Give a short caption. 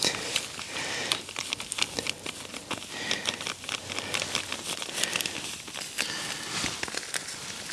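Clear plastic zip-lock bag crinkling and rustling in the hands as ground coffee is tipped out of it into a filter. There are many small irregular crackles.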